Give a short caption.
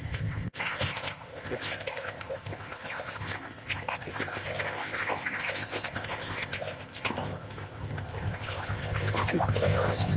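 Small waves of clear lake water lapping and trickling among shoreline rocks, an irregular patter of little splashes over a steady low rumble.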